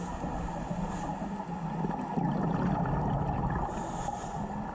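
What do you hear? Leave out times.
Scuba regulator breathing picked up underwater through a camera housing.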